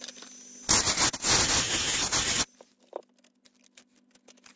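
Proxxon rotary tool with a small sanding disc grinding into the corner of a thin clear plastic body shell: a loud scraping burst from about a second in until a little past halfway, over the steady hum of the tool's motor at slow speed. Then the disc comes off the plastic, leaving only the hum and light clicks of the shell being handled.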